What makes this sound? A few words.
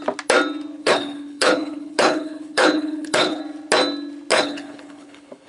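hammer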